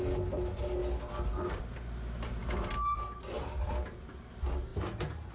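An engine running under the work, with irregular clanks and knocks of equipment being handled over it and a brief squeal about two and a half seconds in.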